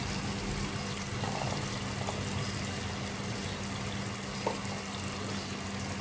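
Chicken curry gravy simmering in a wok over a low flame: a faint, steady bubbling, with one soft pop about four seconds in.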